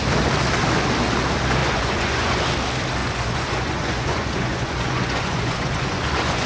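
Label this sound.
wind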